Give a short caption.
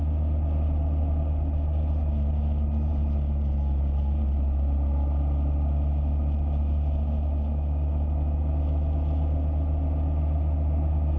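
Motorcycle engine running steadily.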